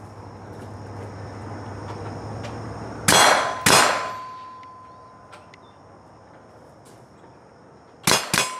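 Suppressed rifle shots from an LWRC 10.5-inch short-barrelled rifle fitted with an AAC 762-SDN-6 suppressor. Two shots come about half a second apart, then after a pause of about four seconds three quicker shots. Each group is followed by a steady ringing tone.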